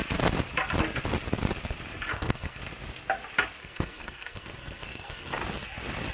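Onions and freshly added chopped tomatoes and green chillies sizzling and crackling in hot oil in a frying pan, with many small pops and clicks.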